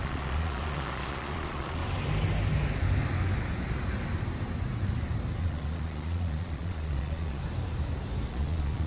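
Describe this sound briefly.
Road traffic.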